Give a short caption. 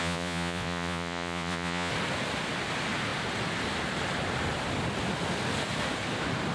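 Ocean waves breaking and washing ashore.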